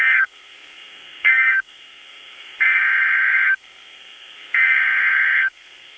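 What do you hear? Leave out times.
NOAA Weather Radio emergency alert tones. First come three short buzzy data bursts (end-of-message codes).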